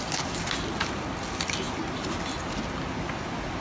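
Jackfruit pods and stringy fibres being pulled apart by hand, giving a few faint crackles and small snaps in the first half, then quieter handling over steady room noise.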